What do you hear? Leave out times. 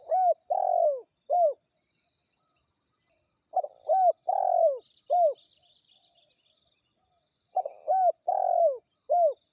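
Spotted dove cooing.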